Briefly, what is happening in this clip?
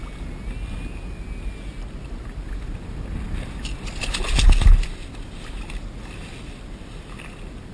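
Water sloshing and splashing against a kayak hull as a hooked bluefish thrashes at the surface beside it.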